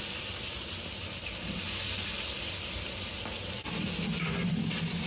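Sizzling of frying in a large cooking pot, with a ladle stirring it. About four seconds in the sound cuts abruptly to a louder, uneven low rumble.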